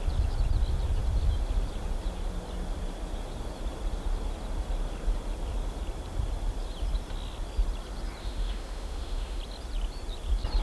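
Uneven low rumble of wind buffeting the microphone, with small birds chirping over it, more of them in the last few seconds.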